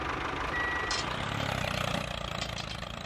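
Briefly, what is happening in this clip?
A tractor engine starting: a quick run of clicks.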